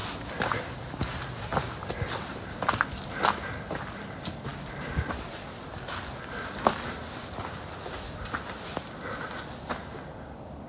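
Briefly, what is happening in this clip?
A hiker's footsteps on a dirt trail strewn with dry leaf litter.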